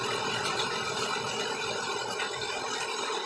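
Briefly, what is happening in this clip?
Heavy monsoon rain falling outside, heard from inside a room as a steady, even hiss.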